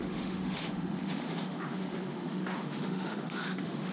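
Handling noise from a DJI Osmo Mobile gimbal being touched and gripped in its moulded box tray: a few scattered soft taps and rustles over a low steady hum.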